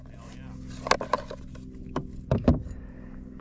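A boat motor drones steadily at an even pitch. Several sharp knocks and clicks come over it as a caught redfish and the lure in its mouth are handled in a kayak.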